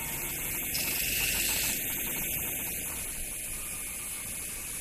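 Band saw running steadily and cutting a wooden tenon, a continuous hiss that swells slightly a second or two in.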